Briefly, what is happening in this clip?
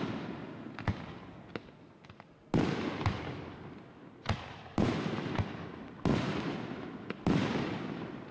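Fireworks display with aerial shells bursting overhead. After a brief lull.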